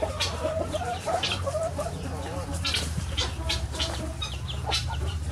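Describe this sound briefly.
A flock of hens clucking while they feed, with many quick clicks of beaks pecking at the ground.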